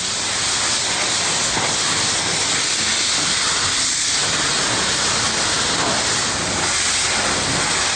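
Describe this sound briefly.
High-pressure washer wand blasting water onto a convertible's soft top: a steady, loud hiss of the spray jet.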